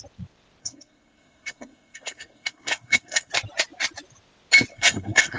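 Paper slips being stirred by hand in a bowl: a quick run of dry, crisp clicks and crinkles that thickens about halfway through and is loudest around four and a half seconds in.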